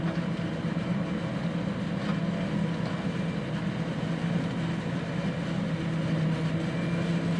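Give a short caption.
John Deere 9600i self-propelled forage harvester running under load as it chops standing corn.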